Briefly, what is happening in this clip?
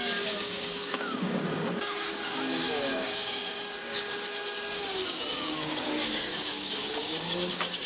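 Angle grinder with a sanding disc running against a wooden frame: a steady motor whine over the hiss of abrasive on wood.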